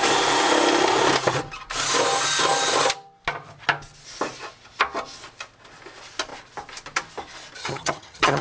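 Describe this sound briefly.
Handling noises: vinyl tubing, a small pump and a plastic tote being knocked, rubbed and clicked.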